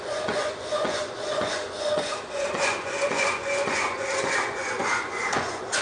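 Rapidor Manchester power hacksaw cutting through steel bar, its blade rasping back and forth at about two strokes a second. A loud clank comes near the end, and the sawing stops after it.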